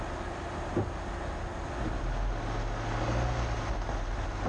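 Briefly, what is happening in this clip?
Subaru Crosstrek driving along a rough dirt forest trail, heard from a camera tucked by the side mirror: a steady rumble of tyres on dirt and the car's running, with a few sharp knocks from bumps.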